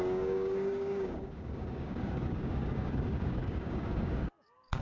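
Supercharged 6.2-litre LSA V8 of a Chevy SS under hard acceleration, heard from inside the cabin: the engine note climbs in pitch, breaks and drops about a second in, then runs on loud with road noise. Near the end the sound cuts out briefly and comes back with a sharp click.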